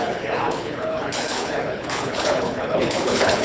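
Steel rapier and dagger blades clashing in a fast exchange between two fencers: a quick run of metallic clicks and clanks, a few at first, then coming thick and fast from about one and a half seconds in until near the end.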